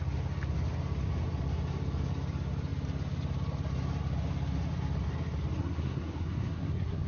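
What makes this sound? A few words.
vehicle engine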